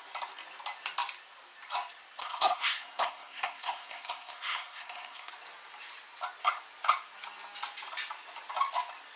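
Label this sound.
welder, bench vise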